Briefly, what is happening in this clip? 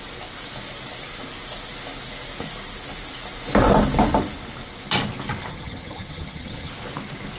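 Mandazi deep-frying in oil in a pan: a faint steady sizzle with scattered small pops and crackles.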